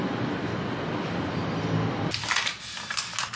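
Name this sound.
plastic wrap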